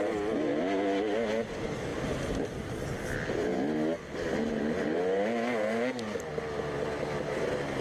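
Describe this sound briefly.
Onboard dirt bike engine revving again and again.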